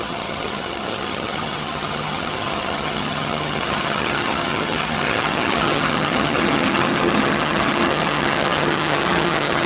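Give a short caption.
TEMU1000 Taroko Express tilting electric train running into an underground station platform: a rushing rumble that grows steadily louder as the train comes alongside, with a faint steady hum under it.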